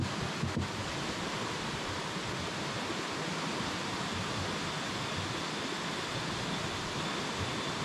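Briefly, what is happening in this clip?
Steady outdoor background hiss.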